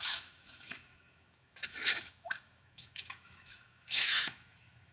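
Plastic tube water blaster being refilled, its plunger drawn back to suck up water in three short slurping pulls, the loudest about four seconds in, with small clicks between.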